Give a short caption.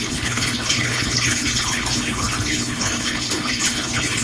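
Aquarium water trickling and splashing steadily, as from a running filter whose tank is low on water, over a low steady hum.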